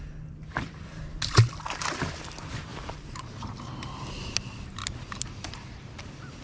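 Electric trolling motor on a bass boat humming steadily, with scattered clicks and knocks of handling on the boat. The loudest sound is a thump and a short splashy rush about a second and a half to one and a half seconds in. The hum stops about six seconds in.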